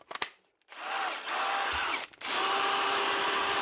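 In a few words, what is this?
impact driver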